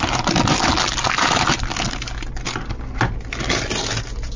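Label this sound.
cellophane bag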